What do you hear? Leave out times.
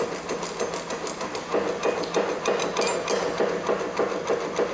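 ZY-510B automatic steel rule bending machine running a bending program.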